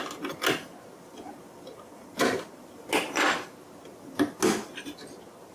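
A series of sharp plastic-and-metal clicks as two DDR4 SO-DIMM memory modules are unlatched and pulled from their slots: the spring retaining clips snapping open and the modules being handled and set down on the desk.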